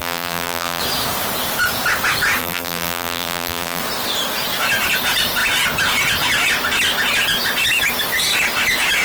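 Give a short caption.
Immature cockatiel chirping and practising whistles: short scratchy chirps throughout.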